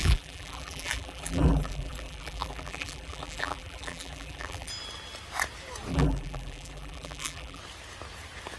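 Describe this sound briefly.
Young macaques biting and chewing ripe mangoes: scattered wet clicks and smacks.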